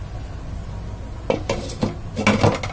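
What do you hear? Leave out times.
Glass pot lid set onto a metal cooking pot, covering the rice to steam on low heat: a few light clinks and knocks.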